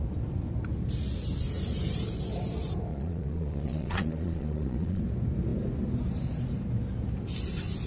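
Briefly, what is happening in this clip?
Aerosol glass cleaner sprayed from the can in hissing bursts.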